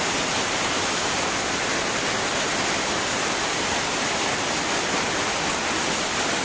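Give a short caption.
Heavy hailstorm: hailstones and rain pelting down in a dense, steady hiss.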